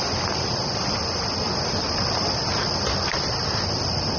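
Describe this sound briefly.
A steady, high-pitched insect chorus that never lets up, with a few short sharp clicks or snaps scattered through it.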